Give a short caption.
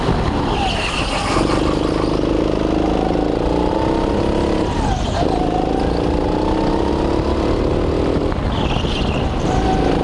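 Go-kart engine heard onboard while driving laps: the revs climb steadily along each straight.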